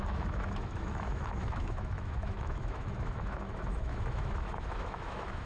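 Riding an e-bike: a steady low rumble of wind on the microphone, with scattered small clicks of tyre crunch and rattle.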